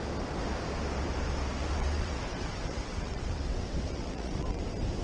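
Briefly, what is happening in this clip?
Ocean surf breaking and washing up a sandy beach, a steady rushing noise, with a low rumble of wind on the microphone.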